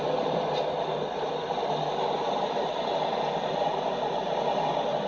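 Steady rushing noise played back through a computer's speakers.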